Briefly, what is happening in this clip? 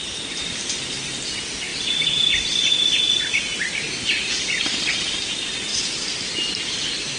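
Forest ambience.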